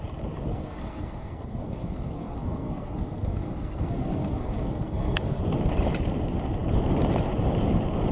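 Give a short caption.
Wind rushing over the microphone of a mountain bike descending a dirt singletrack.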